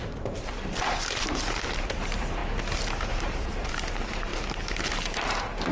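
Rummaging: paper and cloth rustling and crinkling as things are handled and moved, with a thud about five and a half seconds in.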